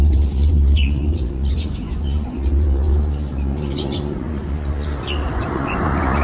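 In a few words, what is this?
bird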